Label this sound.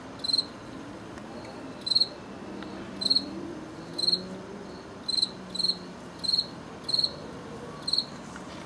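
cricket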